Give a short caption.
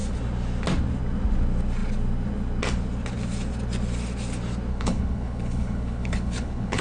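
Baseball trading cards being flipped one at a time through a stack in the hands.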